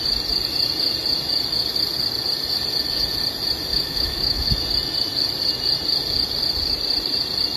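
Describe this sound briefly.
Insect chorus: a steady, fast-pulsing high trill that never stops.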